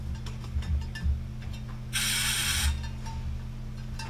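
A short mechanical ratcheting buzz, under a second long, about two seconds in, with scattered light clicks and knocks around it.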